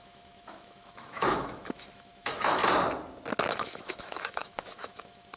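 Handling noise from a moving camera: two rustling swishes, the second the loudest, then a quick run of sharp clicks and knocks. A faint steady tone comes and goes underneath.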